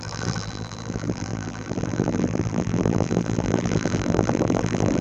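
Rough rumbling wind noise buffeting a phone's microphone, growing louder about two seconds in, with a low hum fading out in the first second.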